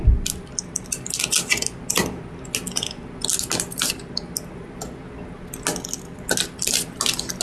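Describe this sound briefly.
Pokémon trading-card booster pack being opened by hand: the foil wrapper crinkles and tears in short irregular bursts.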